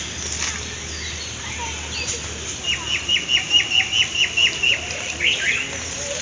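A bird calling: a quick run of about a dozen short, falling notes over two seconds, with other scattered bird chirps around it.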